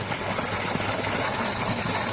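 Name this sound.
water gushing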